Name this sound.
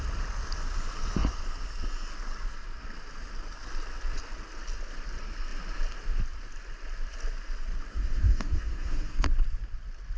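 river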